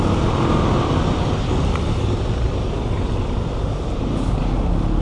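Racing lawnmower engine running steadily, a low, even rumble.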